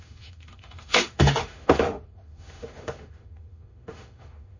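Small plastic cosmetic pot (a Jecca Blaq cream shimmer pot) being forced open: three loud, sharp cracks close together about one and a half seconds in, with fainter clicks of handling after them.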